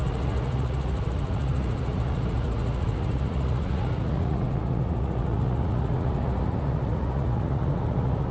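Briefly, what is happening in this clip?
Robinson R66 helicopter in cruise flight, heard from inside the cabin: the steady, loud drone of its rotor and turbine engine.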